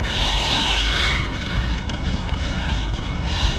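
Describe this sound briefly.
Hobao Hyper 10SC short-course truck's brushless motor and drivetrain whining as it drives, rising in pitch as it accelerates.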